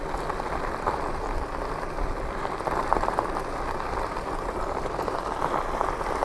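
Steady rushing wind on the microphone over the rumble of an e-bike's tyres rolling on the road, with a few faint clicks. The bike is being pedalled rather than run on the throttle.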